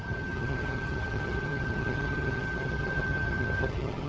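2010 Toyota Camry Hybrid creeping in reverse on electric power: a steady high-pitched whine with a fainter lower hum from the hybrid drive. The whine cuts off suddenly near the end.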